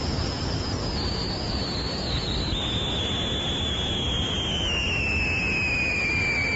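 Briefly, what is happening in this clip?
A thin, high whistling tone with fainter overtones that slides slowly and steadily down in pitch, ending much lower than it began, over a faint background hiss.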